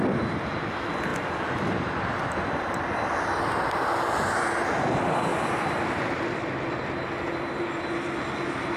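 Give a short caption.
Boeing 787-8 airliner's jet engines running at taxi power as it taxis past, a steady rushing noise with a faint steady hum tone.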